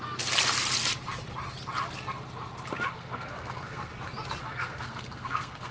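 Hands washing vegetables in an aluminium bowl of water, sloshing and splashing, with a louder splash about half a second in.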